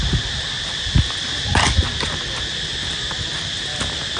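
Steady high-pitched drone of an insect chorus, with a few footsteps thumping and scuffing on stone paving, the loudest a little under two seconds in.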